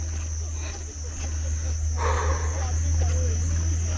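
Insects droning steadily at one high pitch over a low rumble, with a short rushing noise about two seconds in.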